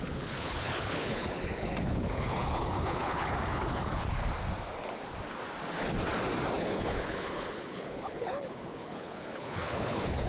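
Small Lake Michigan waves washing onto a sandy beach, swelling and easing every few seconds, with wind buffeting the microphone in low gusts.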